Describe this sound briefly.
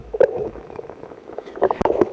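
Muffled water sloshing and bubbling through a camera's waterproof housing as a freediving spearfisher goes under from the surface and swims down, with scattered sharp clicks and knocks.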